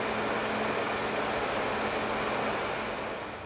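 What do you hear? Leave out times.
Builder-grade economy bathroom exhaust fan running loud, a steady whooshing rush with a low hum.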